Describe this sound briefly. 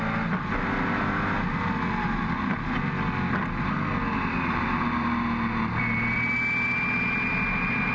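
Onboard sound of a Lola T70 Spyder's V8 at racing speed. The revs climb and drop repeatedly through gear changes and braking, with a high whine rising in pitch alongside the engine several times over.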